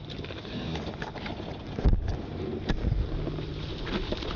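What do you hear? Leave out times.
Four-wheel-drive vehicle crawling down a steep, rocky trail: the engine running low under the tyres grinding over loose rock and leaves, with scattered knocks and bangs from the body and suspension.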